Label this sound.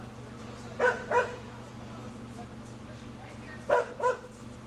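dog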